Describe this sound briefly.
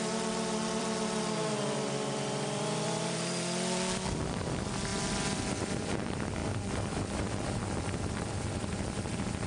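Camera drone's propellers whining in a stack of steady tones.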